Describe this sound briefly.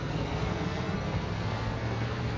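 A moving pickup truck in city traffic, heard with the window open.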